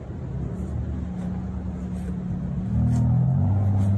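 A low, steady engine hum, like a motor vehicle running nearby. It grows louder and shifts pitch about three seconds in.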